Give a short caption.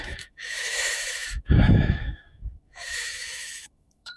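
A man breathing hard in a run of sighs and gasps, with a grunt or two, as he hauls a drop net holding a thornback ray up over a metal railing.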